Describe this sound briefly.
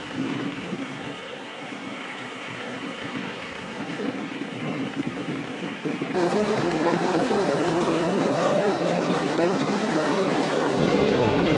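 Road traffic: tyre and engine noise from cars and heavy lorries on a highway, with a low steady lorry-engine hum in the later part. The sound changes abruptly several times between segments.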